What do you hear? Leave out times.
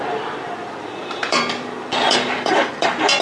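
Metal ladle stirring lump asafoetida pieces as they dry-roast in a metal kadai.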